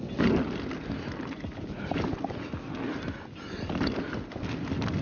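Rocky Mountain Instinct A10 full-suspension mountain bike riding a rough dirt trail: tyre and trail noise with repeated clattering knocks as the bike rattles over bumps, and a hard knock about half a second in.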